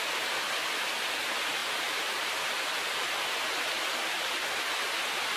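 Steady rushing of a fast-flowing river running high and powerful. It cuts off suddenly near the end.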